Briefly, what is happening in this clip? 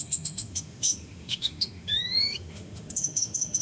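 Male Van Hasselt's sunbird (kolibri ninja) singing vigorously: rapid bursts of high, thin chirps and twitters broken by short pauses.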